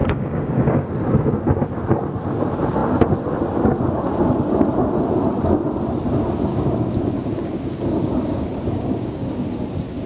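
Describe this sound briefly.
Thunder.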